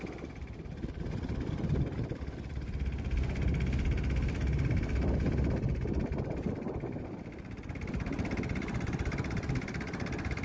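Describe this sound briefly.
Small engine of an outrigger fishing boat running steadily under way, a fast, even chugging.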